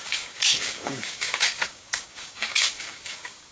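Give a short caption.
Orange plastic terminal covers being pressed and clipped onto a row of Nissan Leaf battery modules: a string of irregular plastic clicks and snaps.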